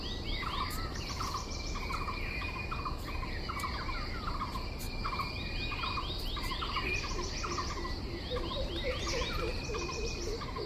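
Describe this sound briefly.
Outdoor chorus of birds chirping and calling over a continuous high insect drone.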